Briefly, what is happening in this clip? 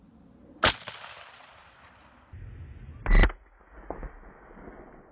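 12-gauge shotgun firing birdshot.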